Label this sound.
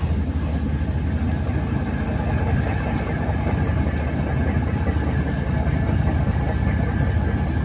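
engine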